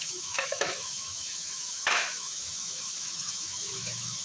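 Sliced onions frying in hot oil in a steel pot: a steady sizzle. A sharp knock about two seconds in and a smaller one near the end.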